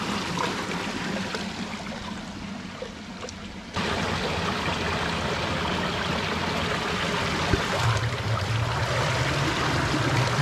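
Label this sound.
stream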